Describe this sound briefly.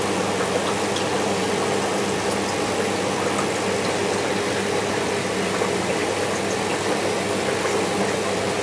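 Steady hum and hiss of reef aquarium equipment such as circulation and return pumps.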